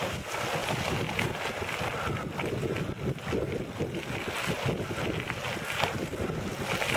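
Recumbent quad cycle's tyres rolling over a loose gravel road: a steady crunching crackle of many small ticks, with wind rushing on the microphone.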